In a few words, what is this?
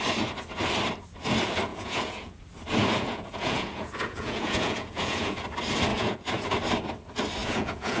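inspection camera rod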